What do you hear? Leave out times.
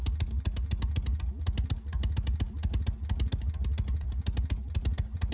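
Harley-Davidson Shovelhead air-cooled V-twin engine running at a steady speed, its exhaust giving a loud, even, deep pulsing beat.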